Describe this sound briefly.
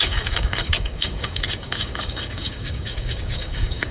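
Fingers scratching and rubbing on the tractor's painted metal housing beside the oil drain hole, with a scatter of small sharp clicks.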